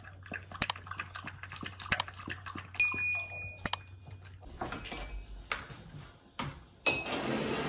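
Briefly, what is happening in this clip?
Dishes and utensils being handled: scattered clinks and knocks.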